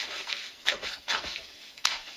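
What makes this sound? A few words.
digging tool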